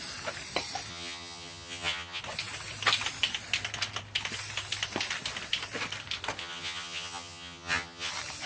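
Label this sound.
spray paint can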